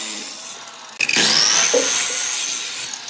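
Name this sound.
miter saw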